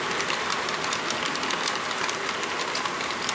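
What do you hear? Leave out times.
HO-scale model freight train of open hopper cars running past: a steady hiss that swells as the train draws nearest.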